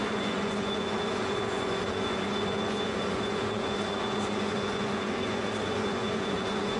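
Shot blasting machine for aluminium profiles running steadily: an even mechanical hum with a thin, steady high whine over it.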